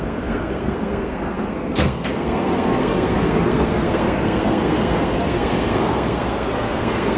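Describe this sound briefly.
Subway train noise in an underground station.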